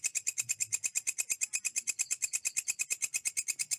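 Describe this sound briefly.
Walang kecek katydid stridulating: a loud, very fast run of clicks in a long trill.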